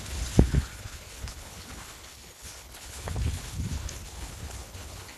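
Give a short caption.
Wind buffeting the microphone, a low rumble that comes and goes in gusts.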